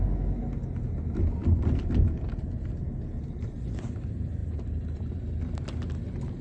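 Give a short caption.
Steady low rumble of a moving vehicle in motion, with a few scattered clicks and knocks.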